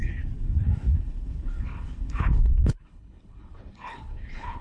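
A dog giving several short calls over rustling and handling noise, with a sharp click about two and a half seconds in, after which the background drops away suddenly.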